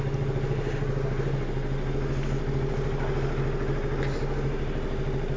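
Motorcycle engine idling steadily, with an even, rapid firing pulse and no revving.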